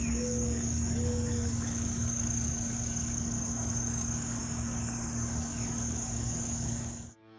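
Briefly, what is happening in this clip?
Chorus of crickets and other insects.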